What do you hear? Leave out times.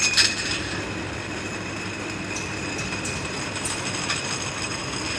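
Glass-jar washing and bottling machinery running: a steady mechanical rattle and hum with a high steady whine, broken by a few sharp clinks.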